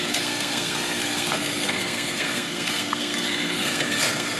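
Several battery-powered TrackMaster toy train motors whirring, their small plastic gears rattling steadily as the engines run on plastic track, with a few sharp plastic clicks.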